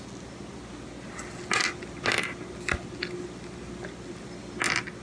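Tiny ice cubes being popped out of a frozen silicone Pop-It fidget toy, making about four sharp clicks like small hard pieces dropping onto a hard surface.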